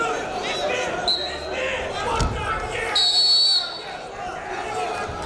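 Voices calling out in an indoor sports hall, with a single thud about two seconds in as the wrestlers hit the mat. Then comes a shrill referee's whistle blast of under a second, the loudest sound, at about three seconds in.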